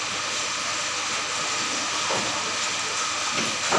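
Steady hiss of aquarium water, from the filter's outflow and bubbles stirring the surface, with a couple of short splashy water sounds about two seconds in and near the end.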